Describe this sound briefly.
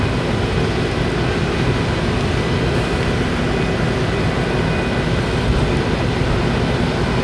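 Fire engine's engine and pump running steadily, with water spraying from the hoses.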